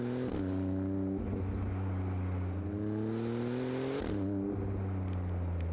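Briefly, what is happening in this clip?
Maserati MC20's twin-turbo V6 pulling hard through the gears. The pitch climbs steadily in each gear and drops sharply at each change, several times over.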